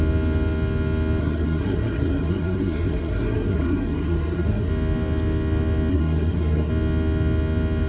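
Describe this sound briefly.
Cabin noise of a Boeing 737-800 climbing just after takeoff, heard from inside by the wing: its CFM56-7B turbofans at climb thrust give a steady hum of many fixed tones over a low rumble.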